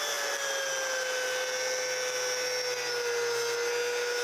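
Corded angle grinder with a fiber sanding disc grinding down a steel weld bead: a steady motor whine over the grinding hiss, dipping slightly in pitch in the first couple of seconds and then holding.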